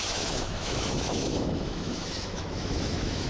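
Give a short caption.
Wind buffeting the microphone in gusts over the rush of water along the hull of a boat under way.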